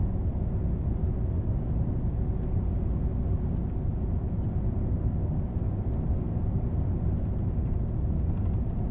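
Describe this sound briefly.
Cab interior of a DAF XF 510 truck cruising at steady speed: a constant low drone from its PACCAR MX-13 straight-six diesel, mixed with tyre and road noise.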